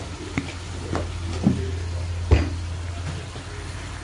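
Oil sizzling in a wok as a metal spatula stirs the frying food, with four sharp knocks of the spatula against the pan, the loudest about two and a half seconds in.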